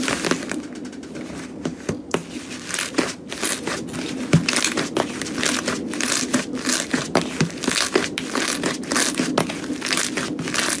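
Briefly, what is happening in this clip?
Slime being squeezed and kneaded by hand in a bowl, giving many sharp, irregular clicks and pops.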